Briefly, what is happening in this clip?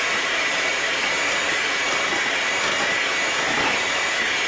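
Electric hand mixer running steadily at medium speed, its beaters whipping warmed whole eggs and sugar in a glass bowl. The batter is pale and thickening toward the ribbon stage for a genoise sponge.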